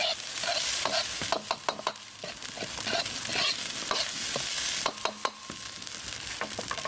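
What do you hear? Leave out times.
Fried rice sizzling in a steel wok while a metal ladle scrapes and clinks against the pan over and over.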